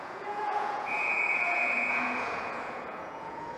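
Referee's whistle blown in one long steady blast of nearly two seconds, starting about a second in, stopping play. Arena crowd murmur underneath.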